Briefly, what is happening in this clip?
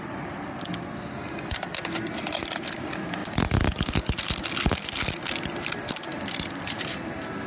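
Handling noise: a cluster of clicks, knocks and rubbing.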